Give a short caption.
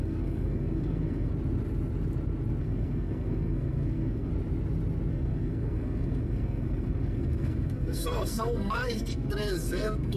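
Steady low rumble of a truck's engine and tyres, heard from inside the cab while cruising along a highway.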